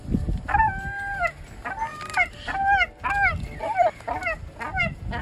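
Gulls calling: a few long, drawn-out calls early, then a quick run of short, falling calls, about three a second, through the second half.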